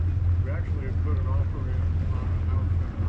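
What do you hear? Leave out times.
A motorboat's engine running steadily under way, a constant low drone, with wind buffeting the microphone.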